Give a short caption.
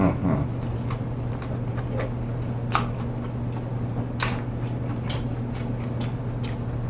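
Close-miked chewing of a thick stuffed pizza: scattered wet mouth smacks and clicks at irregular intervals over a steady low hum.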